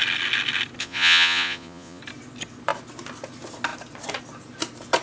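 Plastic housing of an old Rival electric can opener being handled and turned over in the hands: two short scraping rubs near the start, then scattered light clicks and taps.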